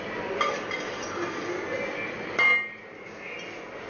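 A wooden spatula knocks and scrapes inside a pressure cooker pan as popcorn is tipped into a glass bowl, with a few light knocks and then one loud ringing metal clank about two and a half seconds in.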